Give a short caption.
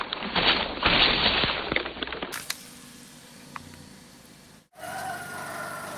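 A car tyre rolls slowly over objects and crushes them in several short takes. Hollow plastic toy balls crack, plastic bottles of coloured liquid burst, and a wrapped packet crunches flat, over the car's engine running. Sharp cracks and dense crunching come in clusters.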